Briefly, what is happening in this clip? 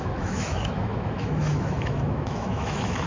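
Steady low background rumble, with light rustling and scraping as the hat and cloth face mask are handled.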